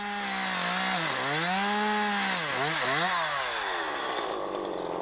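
Husqvarna two-stroke chainsaw running at full throttle while cutting into a trunk. Its engine note sags and recovers several times as the chain bites and the load pulls the revs down. About four seconds in it drops into a longer, rougher low note under heavier load.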